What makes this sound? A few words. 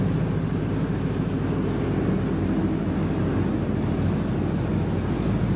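bus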